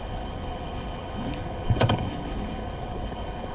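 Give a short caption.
Handling noise of a plastic action figure.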